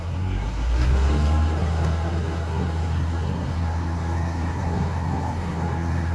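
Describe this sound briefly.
Farm tractor engine idling.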